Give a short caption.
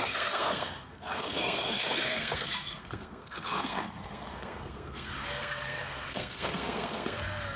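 Brushless electric RC off-road cars driving hard on a dirt lot: motor whine rising and falling with the throttle, tyres spraying dirt and gravel, and a few sharp knocks from landings and tumbles.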